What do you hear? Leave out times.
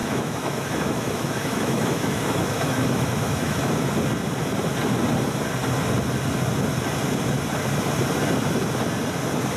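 South Shore Line electric commuter train running along the rails with a steady rumble.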